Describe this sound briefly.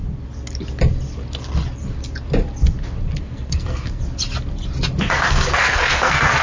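Metal spoons clinking and scraping on plates, with chewing as noodles are eaten, in scattered sharp clicks.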